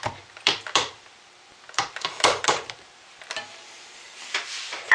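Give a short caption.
Hamilton Beach stick blender blending thin cold-process soap batter in plastic pitchers to thicken it before pouring.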